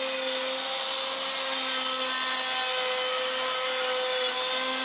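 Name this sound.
router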